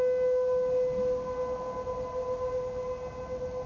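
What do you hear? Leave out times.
Outdoor tornado warning siren sounding during a storm.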